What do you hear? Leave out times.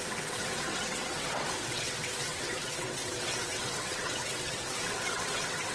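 Water running steadily from a bathroom sink tap.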